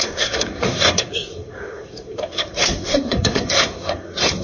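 Irregular light metallic clicks and rubbing as the hardware on a lawn tractor's steering sector gear is tightened by hand.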